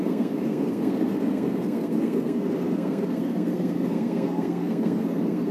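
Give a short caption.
Airbus A319 cabin noise in flight, heard from a window seat beside the engine: an even, unbroken rush of engine and airflow with a steady low hum.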